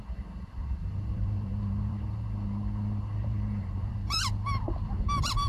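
Rubber chicken dog toy squeaking several times as a puppy bites it: one squeak about four seconds in, a weaker one just after, then a quick double squeak a second later, each dropping in pitch. A low steady hum runs underneath until the squeaks.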